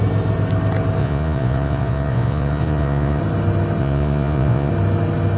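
Electrolux EWF1141R9WB front-loading washing machine on its final spin cycle, drawing about 780 watts, running with a loud, steady hum.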